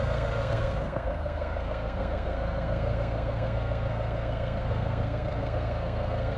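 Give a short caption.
Desta 3-tonne off-road diesel forklift engine running steadily.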